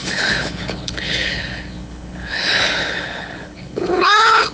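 A cat close to the microphone: faint breathy sounds, then one short meow about three and a half seconds in.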